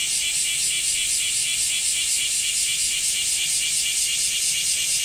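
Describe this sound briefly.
Cicadas calling in chorus: a high, rasping drone.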